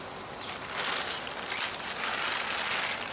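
Clear plastic bag of vegetable peels crinkling and rustling as it is handled, starting about half a second in.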